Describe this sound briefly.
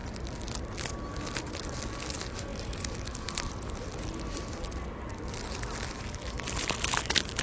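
Wind rumbling on a handheld phone's microphone.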